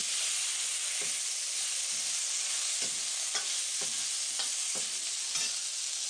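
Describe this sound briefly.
Food sizzling in a hot iron kadai over a wood fire, with occasional sharp clicks and knocks.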